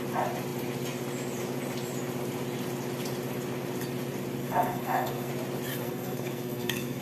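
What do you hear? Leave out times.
Heavy rain falling, a steady hiss with a steady low hum beneath it. A few sharp clicks of a fork on a plate and some short soft sounds come and go over it.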